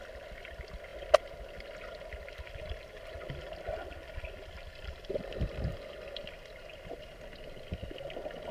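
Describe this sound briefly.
Muffled underwater sound from a GoPro held under the water: water sloshing and gurgling around the camera housing, with a few sharp knocks.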